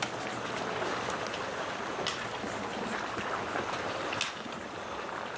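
Pork frying in a large pan of lard over a wood fire: a steady crackling sizzle with scattered sharp pops.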